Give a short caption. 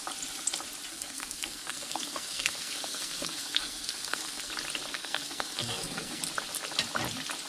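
Breaded walleye fillets deep-frying in peanut oil in a skillet: a steady sizzle with many small crackles and pops.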